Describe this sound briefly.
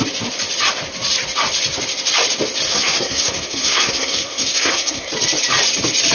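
Hand scraping or filing on metal.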